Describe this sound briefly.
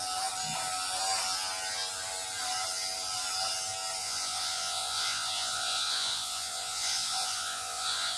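Electric hair shaver switched on and running steadily as it shaves a man's head bald, with a constant buzz.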